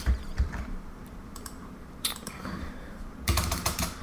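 Computer keyboard keystrokes and clicks while copying and pasting code: a few scattered single clicks, then a quick run of several keystrokes near the end.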